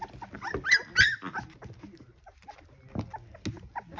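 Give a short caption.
Litter of three-week-old Bully puppies whining and squealing: many short, high-pitched cries overlapping one another, with brief lulls, over low scuffling bumps.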